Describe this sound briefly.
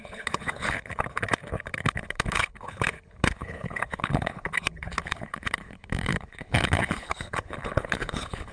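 Traxxas Slash RC truck driving over asphalt, heard from a camera mounted on the truck: a loud, dense rattle of road noise and many knocks and bumps.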